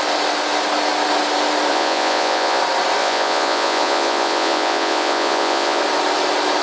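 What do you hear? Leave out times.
Right-angle milling head on a boring and milling machine face-milling a steel plate: steady cutting noise with several steady tones humming over an even hiss.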